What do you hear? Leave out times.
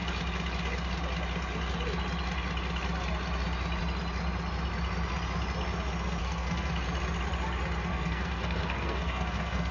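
BR Class 42 Warship diesel-hydraulic locomotive D821 'Greyhound' idling at a standstill, its twin Maybach V12 diesel engines running steadily.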